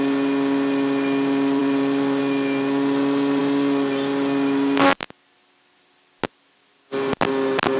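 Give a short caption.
Brushless motor and propeller of an FPV flying wing running at a steady part throttle: one even drone with evenly spaced overtones. The sound drops out to silence a few times.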